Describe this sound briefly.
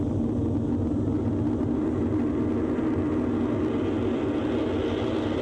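Loud, steady jet-like roar and rumble of a staged rocket take-off.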